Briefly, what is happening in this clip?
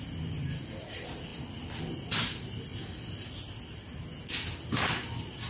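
Chalk writing on a blackboard.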